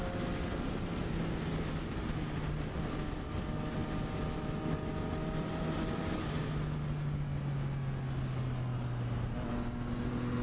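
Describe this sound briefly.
Yamaha XSR900's inline-three engine running at road speed.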